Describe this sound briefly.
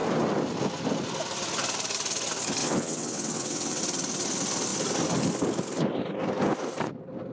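200cc drift kart engine running hard as the kart drives and slides across grass, a steady drone under a loud rushing noise.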